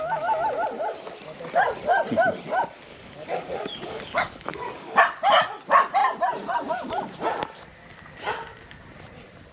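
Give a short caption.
Dogs barking and yipping.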